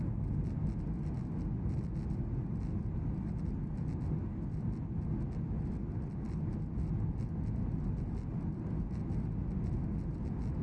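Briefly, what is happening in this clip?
Steady cabin noise inside a Boeing 737 airliner on its descent: a low rumble of engines and rushing air.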